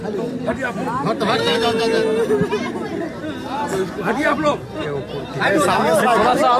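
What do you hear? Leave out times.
A woman wailing and crying in grief.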